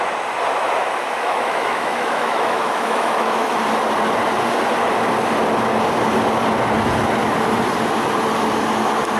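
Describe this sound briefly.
Joban Line trains passing close below.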